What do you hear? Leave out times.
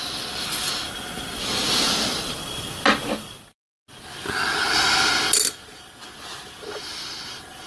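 Small metal blocks being handled in a steel machine vise and on the workbench: rubbing and scraping, with a few sharp metal clinks.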